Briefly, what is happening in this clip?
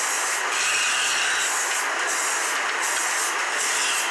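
Large band saw running steadily as a wooden block is fed through the blade. The cut adds a high whine that rises and fades several times.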